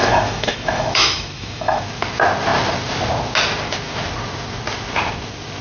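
Wooden spoon stirring in an enamelled pot, tapping and scraping against its sides: a run of sharp knocks, some with a short ring, the loudest a little over half a second in, thinning out toward the end.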